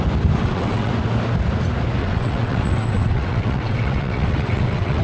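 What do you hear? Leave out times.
City street traffic noise with a steady low rumble of passing vehicles.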